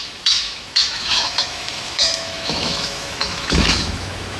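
Salt cod fritter deep-frying in hot oil in a wok, sizzling steadily. A metal skimmer clicks sharply against the wok several times, most often in the first two seconds.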